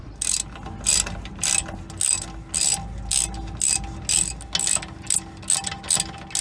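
A thump, then a socket ratchet wrench clicking in short, even strokes about twice a second as it backs out the bolts holding the engine fan onto the water pump hub.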